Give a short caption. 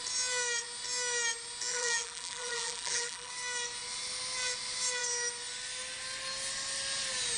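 Dremel rotary tool running at high speed with a steady whine, its bit carving wood in repeated short scraping passes.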